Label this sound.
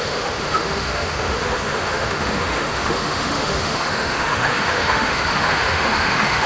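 running water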